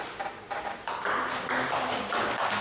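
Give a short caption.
Table tennis ball struck by bats and bouncing on the table during a rally: a quick, irregular series of sharp ticks.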